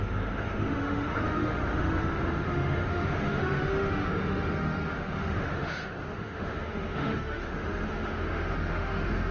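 Ikarus city bus heard from inside the cabin, driving along with a steady engine and road rumble. A whine rises in pitch over several seconds as the bus gathers speed. A sharp click comes about five and a half seconds in, and the noise dips briefly just after.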